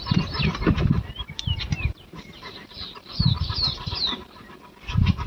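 Birds chirping in short, high calls, over irregular low bumps and rustling.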